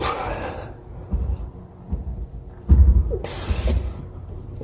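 A man's heavy, effortful breathing as he strains to pull a stuck bladder out of an ATV shock's reservoir: a loud exhale at the start and a sharp, hissing one about three and a half seconds in. Low thuds from the tool and shock being worked sound in between.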